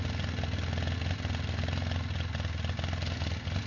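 Side-by-side UTV engine idling steadily, a low, even hum.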